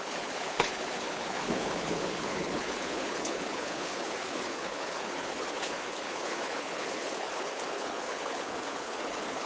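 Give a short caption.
Rain falling steadily in a storm, an even hiss.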